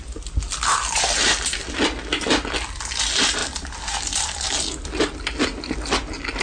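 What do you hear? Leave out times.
Close-miked eating sounds: Indomie Mi Goreng fried instant noodles wrapped in roasted seaweed sheets being bitten and chewed, a dense run of wet mouth clicks and crackles, with an occasional click of wooden chopsticks.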